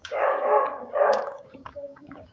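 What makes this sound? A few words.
dog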